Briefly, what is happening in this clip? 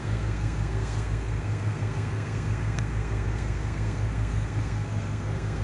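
Ferry's engines droning steadily as the boat cruises, heard from inside the cabin: a constant low hum and rumble with an even wash of noise over it.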